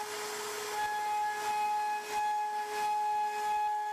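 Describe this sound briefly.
CNC router spindle whining at a steady high pitch while its bit carves a relief pattern into a wooden door panel, with a hiss of wood being cut.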